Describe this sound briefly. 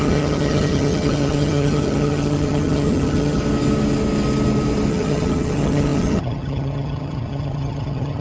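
Self-propelled forage harvester running steadily with a droning whine while chopping corn silage into a trailer.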